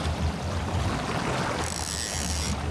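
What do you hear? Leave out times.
Boat engine running with a steady low hum under water wash and splashing.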